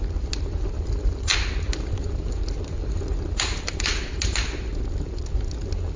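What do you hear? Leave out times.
Campfire crackling.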